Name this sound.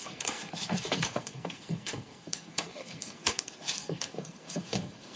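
cat paws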